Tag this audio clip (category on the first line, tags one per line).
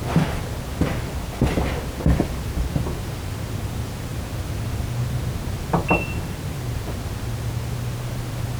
Soundscapes > Other
automobile
car
CarEngine
drive
engine
motor
vehicle